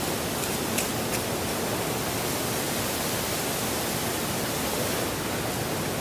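Steady hiss with a few faint clicks about a second in.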